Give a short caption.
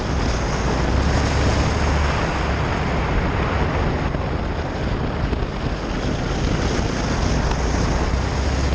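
Honda Varadero V-twin motorcycle riding along a gravel road, its engine running steadily under a loud rush of wind over the microphone.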